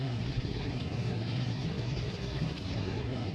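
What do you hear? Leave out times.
Automatic car wash heard from inside the car's cabin: a loud, steady roar of the wash machinery working over the car.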